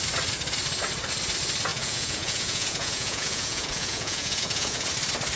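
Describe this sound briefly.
Loud, steady hiss of a steam locomotive letting off steam.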